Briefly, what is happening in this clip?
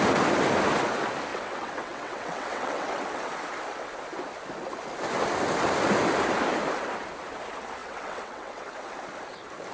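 Sea waves breaking and washing up a sandy beach.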